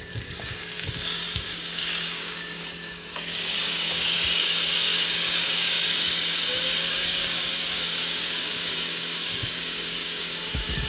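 Salmon steaks and vegetables sizzling on a hot stovetop griddle pan. The sizzle gets louder about three and a half seconds in, as liquid is squeezed from a bottle onto the hot fish, and eases off near the end.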